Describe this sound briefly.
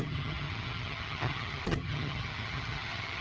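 Aerial firework shells bursting in a display.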